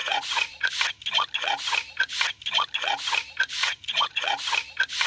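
A metal spoon beating a runny egg mixture in a clay bowl, a quick steady run of wet swishing and sloshing strokes, about three to four a second.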